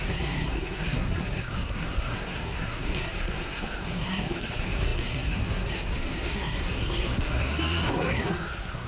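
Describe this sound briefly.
Motorbike engine running as the bike rides up a rough dirt track, its pitch rising and falling with the revs over a steady low rumble.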